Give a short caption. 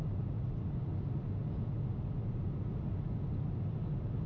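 Steady low drone of an airliner cabin in flight: engine and airflow noise, heaviest in the bass.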